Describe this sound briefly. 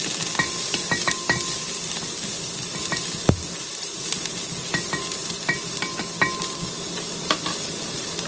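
Chopped onions and ginger sizzling in hot oil in a wok, stirred with a wooden spatula that scrapes and knocks against the pan.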